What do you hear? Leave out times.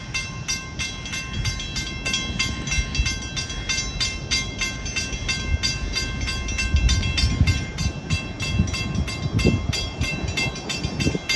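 Grade crossing bells ringing fast and steadily, over the low rumble of an approaching train that swells now and then.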